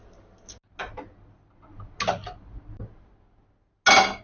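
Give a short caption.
Kitchen clatter: scattered clicks and knocks.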